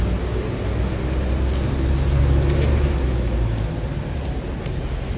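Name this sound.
rumble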